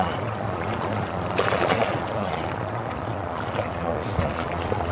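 Steady rush of flowing creek water, swelling briefly a little over one and a half seconds in.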